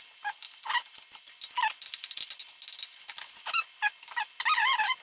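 Small clicks and taps of parts being handled inside an opened iMac, mixed with many short, wavering high squeaks.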